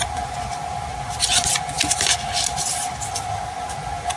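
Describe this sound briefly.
Glossy photocards and stiff black paper-frame cards being handled and shuffled: faint scattered slides, taps and flicks, over a steady faint hum.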